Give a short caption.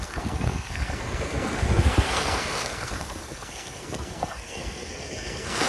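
Kayak being paddled.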